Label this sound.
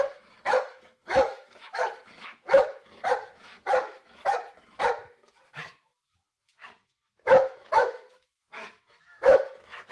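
dog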